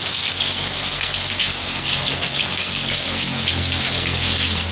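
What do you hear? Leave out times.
Steady rain falling on tiles: an even hiss packed with small drop ticks.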